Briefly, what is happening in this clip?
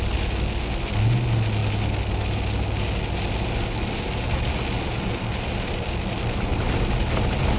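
A car pulling away from a stop on a wet road.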